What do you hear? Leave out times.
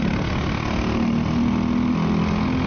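Racing kart's single-cylinder engine running on track, its pitch slowly climbing and dropping as it accelerates and slows.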